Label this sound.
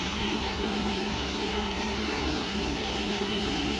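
excavator engine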